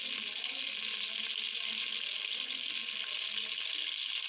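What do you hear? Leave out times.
Sliced onions sizzling in hot oil in a metal pot as they fry toward golden, stirred with a wooden spoon.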